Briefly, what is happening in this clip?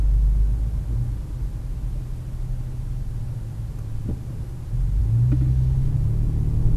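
Car engine and road noise as the car pulls away and picks up speed: a low engine hum that steps up and down in pitch several times, with the overall noise growing steadily louder.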